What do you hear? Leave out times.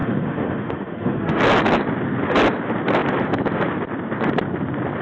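Mountain bike rolling along a gravel road: constant wind rushing over the microphone and the rumble of tyres on gravel, with irregular sharp rattling knocks as the bike hits bumps.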